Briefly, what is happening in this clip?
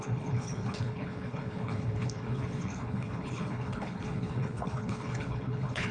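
Formosan mountain dog puppies eating from a stainless steel bowl: many small clicks and wet chewing.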